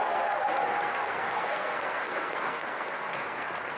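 Large audience applauding after an announcement, the applause slowly dying away.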